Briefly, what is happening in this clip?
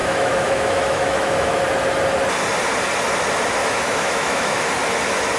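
Steady rushing noise of airflow and engines heard inside a B-52H Stratofortress bomber in flight, with a faint steady hum.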